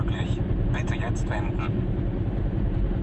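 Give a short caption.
Engine of a Goggomobil, a small air-cooled two-stroke twin, running steadily as heard from inside the car. It keeps running unbroken while the car rolls slowly up to the fuel pumps and stands there.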